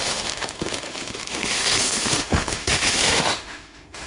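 Thin plastic wrapping crinkling as it is pulled off a rolled diamond-painting canvas, a dense crackle that dies down about three and a half seconds in.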